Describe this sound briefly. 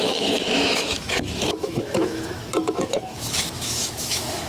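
Handheld cordless drill run in short bursts, driving screws into wooden siding, among scrapes and knocks of lumber being handled.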